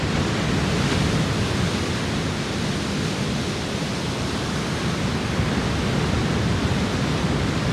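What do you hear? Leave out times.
Lake Superior waves breaking and washing up the beach.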